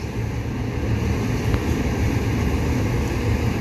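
Steady low outdoor rumble with no distinct events, the kind of ambient noise heard at a waterfront construction site.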